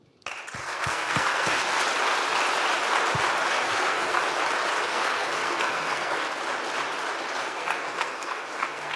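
Audience applauding, starting suddenly about half a second in and slowly tapering off near the end.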